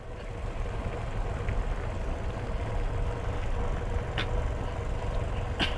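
Motorcycle running on the move, its engine under a steady low rumble of wind on the microphone, with a couple of light clicks near the end.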